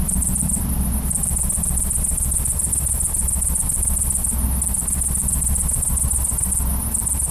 Marais-Vernier, France - Criquets
This day, we slept in a pasture. Here, some criquets sing during the night.